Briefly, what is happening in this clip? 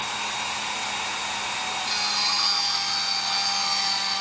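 Router spinning an end mill, run across the deck face of an aluminum cylinder head to mill the welded filler down to just above the gasket surface.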